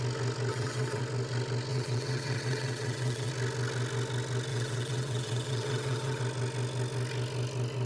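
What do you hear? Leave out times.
Hegner Multicut 2S scroll saw running at a steady speed, its blade stroking up and down with a steady hum and a fast even pulse.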